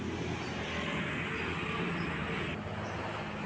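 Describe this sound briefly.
Honda Astrea Grand's rebuilt 115cc four-stroke single-cylinder engine running steadily after being restored.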